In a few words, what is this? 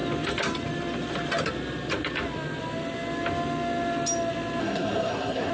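backhoe loader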